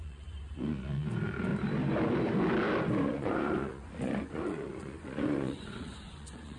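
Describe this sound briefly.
A big cat roaring.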